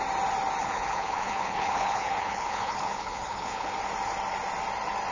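Hair dryer blowing steadily: a constant rush of air with a steady whine from its motor.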